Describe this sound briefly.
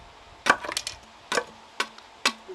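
Repeated chopping strikes on wood.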